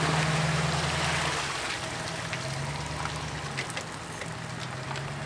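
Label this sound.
engine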